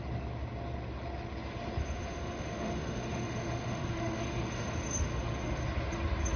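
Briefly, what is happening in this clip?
Diesel railcar on a non-electrified line approaching along the track, its low engine and wheel rumble growing steadily louder.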